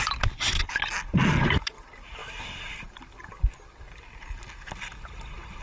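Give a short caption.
Scuba diver's regulator breathing underwater.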